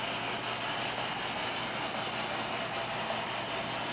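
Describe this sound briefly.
O scale model trains running on the layout: a steady rolling rumble and whir of wheels on rail.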